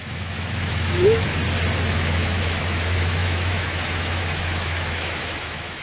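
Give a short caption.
Heavy rain falling steadily.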